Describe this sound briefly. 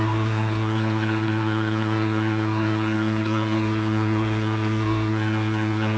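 Light amphibious aircraft's propeller engine running at a steady low power on the water, an even drone that holds one pitch throughout.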